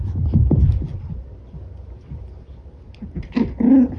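Two chihuahua puppies play-wrestling on carpet: scuffling and soft bumps in the first second, then a few short, pitched puppy vocalizations near the end.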